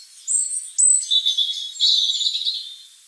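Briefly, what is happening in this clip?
Birds singing and chirping faintly.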